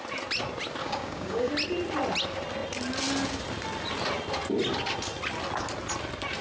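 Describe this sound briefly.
House sparrows chirping faintly at a seed feeder.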